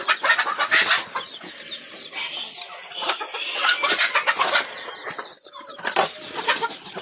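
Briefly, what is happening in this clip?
Chickens clucking and chirping.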